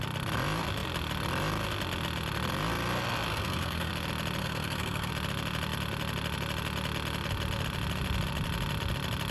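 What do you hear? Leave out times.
The small two-stroke engine of a 1977 Cimatti City Bike moped catches and runs.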